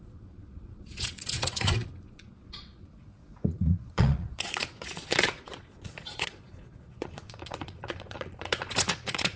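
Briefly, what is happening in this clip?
Paper bag crinkling as it is handled.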